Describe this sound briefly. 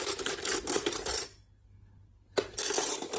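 Stainless steel cutlery clinking and rattling in a plastic drawer tray as a hand rummages through forks and spoons, in three bursts of quick metallic clicks.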